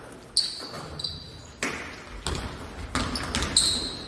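A basketball bouncing several times on a hardwood gym floor, with short high squeaks from sneakers on the court.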